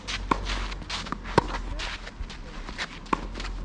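Tennis rally: a ball struck by rackets and bouncing on the court, heard as several sharp pocks one to two seconds apart, with players' footsteps scuffing across the court between them.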